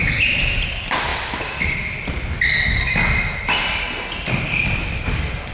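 Badminton doubles rally: rackets striking the shuttlecock with sharp pops about a second apart, and sports shoes squeaking on the hall floor between hits.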